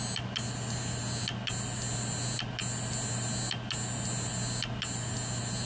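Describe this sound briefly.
Seagate Barracuda 7200.11 3.5-inch hard drive spinning up with a faint rising whine that settles into a steady hum.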